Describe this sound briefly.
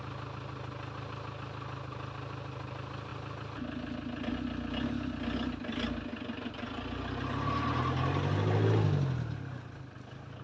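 Van engine idling.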